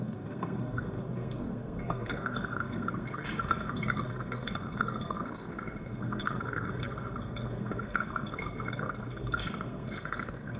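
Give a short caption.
Filter coffee brewing in a paper filter: faint, steady trickling and dripping, with small ticks of bubbles popping in the wet grounds.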